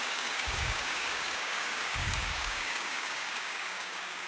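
Audience applauding, a steady even clatter of many hands, with a couple of dull low thumps underneath.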